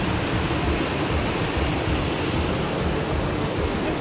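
Steady rushing of a stream's fast-flowing water, loud and even.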